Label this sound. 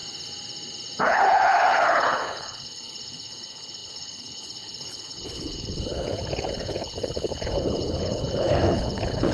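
monster roar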